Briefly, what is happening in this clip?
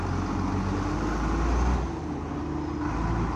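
Diesel engine of a Demag truck-mounted crane running under throttle as the crane is driven in reverse.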